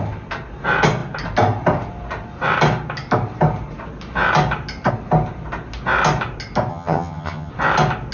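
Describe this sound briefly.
Lying leg-curl machine worked through a set of about twenty reps: the weight stack and its cable and pulleys knock and slide in a steady repeating rhythm, a pair of sounds with each curl and return.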